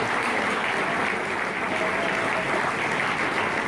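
Audience applause, a dense, steady clapping.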